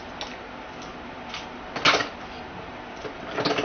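Small hard plastic items clicking and clattering as makeup products and brushes are set down and picked up. The loudest clack comes about two seconds in, with a few lighter clicks before it and a quick cluster near the end.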